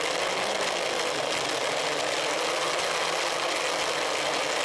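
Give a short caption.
Electric motors and propellers of an FPV multirotor drone, heard through its onboard camera: a steady whine of several tones over a noisy rush.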